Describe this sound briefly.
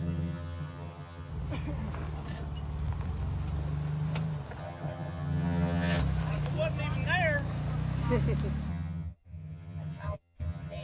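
Jeep Wrangler JK engine running at crawling speed, swelling and easing as the Jeep works over rocks and a culvert pipe.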